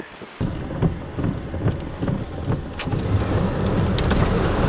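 Thunderstorm rain and wind: a low rumble of wind noise comes in suddenly about half a second in and builds, with raindrops ticking and a sharp click about three seconds in.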